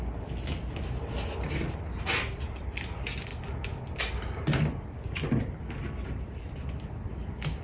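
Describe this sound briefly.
Scattered light clicks and rustles of metal eyeglass frames being handled and taped together on a fiberboard board, with a few short, sharper scrapes.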